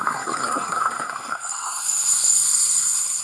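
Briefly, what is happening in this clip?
Scuba diver breathing through a regulator underwater.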